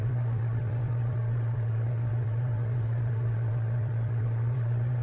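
A steady low hum with no change in pitch or level throughout.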